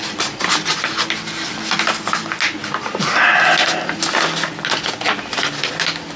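A folded sheet of printer paper crinkles and crackles as fingers handle it and work its creases open, giving many sharp little crackles. About three and a half seconds in there is a longer rustle as the paper slides.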